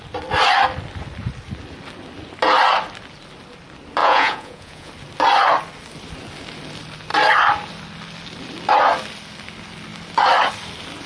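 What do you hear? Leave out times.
Spaghetti being tossed with metal spatula-tongs on a hot cast-iron saj pan.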